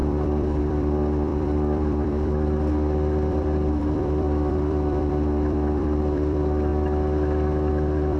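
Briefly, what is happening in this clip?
Light aircraft's piston engine and propeller running steadily in cruise: an even, unbroken drone that holds the same pitch and loudness throughout.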